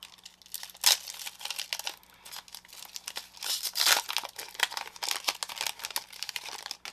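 Plastic trading card pack wrapper crinkling and being torn open, a dense run of crackles with the sharpest ones about a second in and near the middle, stopping shortly before the end.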